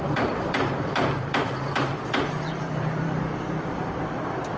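Hammer blows on a chisel at a house door to force it open: seven sharp, evenly spaced strikes, about two and a half a second, that stop about two and a half seconds in.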